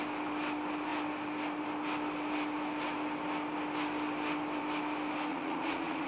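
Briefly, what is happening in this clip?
Textile mill machinery running.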